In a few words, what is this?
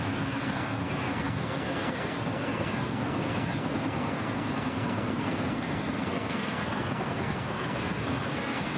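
freight train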